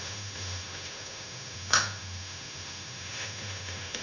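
Patisapta crepe frying in ghee in a pan, a faint steady sizzle, with one sharp click about two seconds in.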